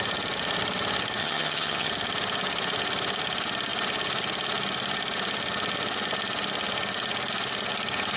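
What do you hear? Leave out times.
A 1929 Meccano toy steam engine running steadily under steam, driving a Mamod WS1 workshop's line shafting and pulleys by string belts, with a fast, even mechanical beat and a hiss.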